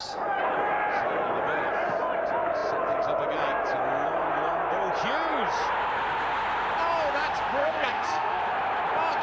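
Football stadium crowd noise: a steady wash of many voices with some chanting. There is a brief break in the sound just after the start, at a cut between clips.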